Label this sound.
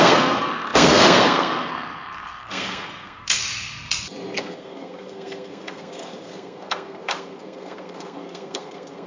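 pistol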